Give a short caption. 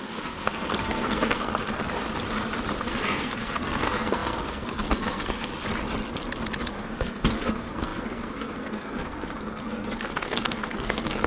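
Wind rumbling on an action camera's microphone over the rolling noise of mountain bike tyres on loose, rocky dirt singletrack, with a few sharp knocks as the bike hits rocks.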